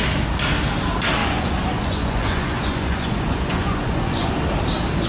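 Steady outdoor background noise with a few sharp clicks in the first second or so and some faint, short, high bird chirps in the middle.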